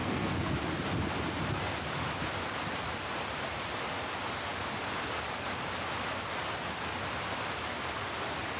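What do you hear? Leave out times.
Steady heavy rain hiss.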